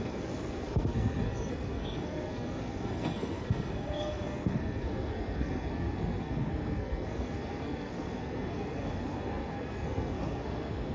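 Distant fireworks going off as a handful of dull booms in the first half, the loudest about a second in. Under them runs a steady low rumble of airport background noise.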